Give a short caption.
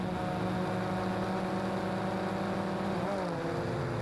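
DJI Phantom 2 quadcopter's motors and propellers whining steadily in flight, heard close up from the camera mounted on the drone.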